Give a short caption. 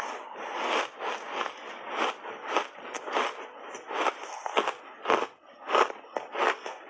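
Biting into and chewing a block of refrozen ice coated in matcha powder: a rapid, irregular run of crisp crunches and cracks as the ice breaks between the teeth.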